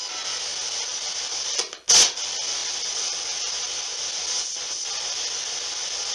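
Spirit box radio scanner sweeping through stations: a steady hiss of static, broken by one brief loud burst about two seconds in.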